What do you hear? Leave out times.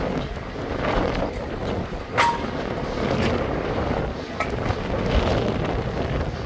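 City street ambience with wind buffeting the microphone.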